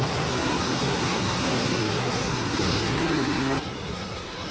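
Road traffic on a busy multi-lane avenue: a steady wash of tyre and engine noise with a low hum that grows stronger for about a second before the sound cuts off abruptly to a quieter background, about four seconds in.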